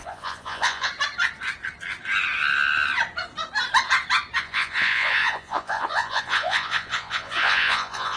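People laughing loudly and continuously.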